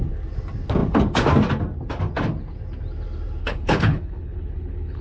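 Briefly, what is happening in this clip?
Several clunks, knocks and scraping sounds in separate bursts.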